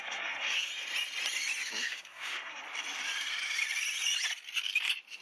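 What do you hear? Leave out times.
Radio-controlled Traxxas LCG Slash truck driving on a dirt track, its motor giving a high-pitched whine that rises and falls with the throttle.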